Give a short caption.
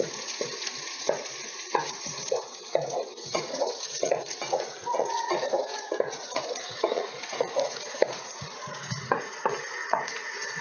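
Small onions, garlic and green chillies sizzling in hot sesame oil in a nonstick frying pan, being sautéed until light brown.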